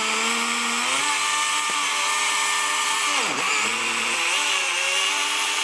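Husqvarna 120i battery-powered chainsaw running under load as it cuts through a tree trunk. Its steady whine sags in pitch as the chain bites, with one sharp dip about halfway through.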